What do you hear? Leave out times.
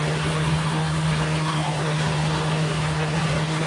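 Lamborghini Gallardo's V10 engine idling steadily, with an even, unchanging note throughout.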